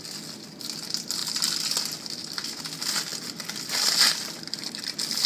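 Copper foil and thin film layers of an iPad 3's lithium-ion battery cell crinkling as gloved hands unfold and pull them apart. The crinkling comes in uneven swells, loudest about four seconds in and again near the end.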